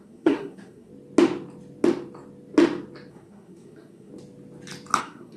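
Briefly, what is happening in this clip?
Close-up chewing of soft, cream-covered cake, with short sharp mouth smacks.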